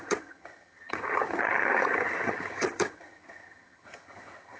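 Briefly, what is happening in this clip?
Paintball markers firing: sharp pops, singly and in quick pairs, scattered through the moment, with patches of rushing noise between them.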